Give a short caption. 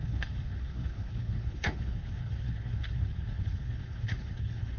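Boat engine idling with a steady low rumble, with a few short, faint high ticks scattered over it.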